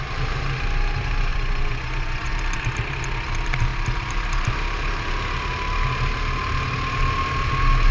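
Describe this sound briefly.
Go-kart engine running at racing speed, its pitch rising again and again as it accelerates and dropping back between.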